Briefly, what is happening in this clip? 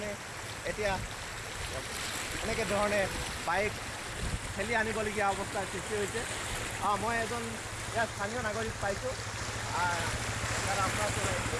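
Steady rush of floodwater running across a road, under people talking.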